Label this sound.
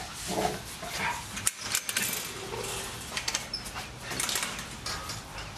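dog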